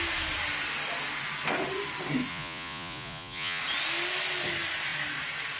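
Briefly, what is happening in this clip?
Electric power drill running, its motor pitch sagging and recovering as it works.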